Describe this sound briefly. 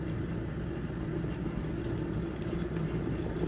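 Glass electric kettle at the boil: a steady rushing, bubbling noise of water boiling hard, with a faint low hum under it.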